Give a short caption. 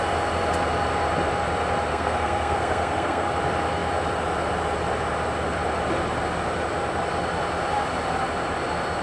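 Norfolk Southern diesel locomotives running steadily as they haul a track geometry train slowly past.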